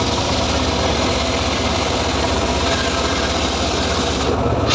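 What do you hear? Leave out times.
Homemade engine-driven circular-saw sawmill (gergaji srekel) running steadily as a teak log is fed through its blade, with a dense rasping whine.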